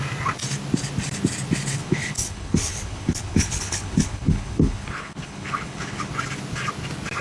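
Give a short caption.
Whiteboard marker writing on a whiteboard, faint.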